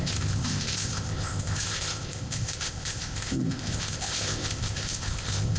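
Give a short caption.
Plastic 6x6 speed cube being turned rapidly by hand, a fast, irregular clatter of clicking layer turns.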